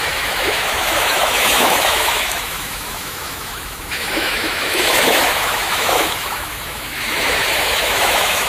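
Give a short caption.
Small waves lapping faintly on a sandy shore.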